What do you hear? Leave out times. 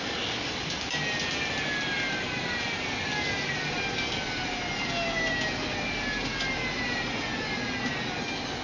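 N gauge model train motor singing an imitation VVVF inverter sound, made by a homemade microcontroller PWM controller without modifying the motor.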